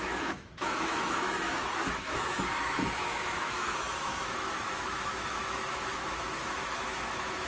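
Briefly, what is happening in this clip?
Water from a hose pouring into a large plastic water tank.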